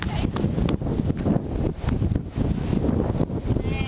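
Wind rumbling on the microphone of a camera carried while walking, with irregular light clicks and knocks throughout.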